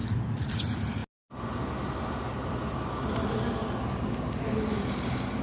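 Outdoor traffic noise with a low rumble, cut off abruptly about a second in. Then the steady background noise of a fast-food restaurant's dining room.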